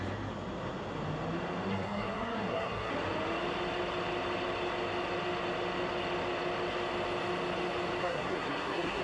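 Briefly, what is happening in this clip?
Metal lathe spinning up.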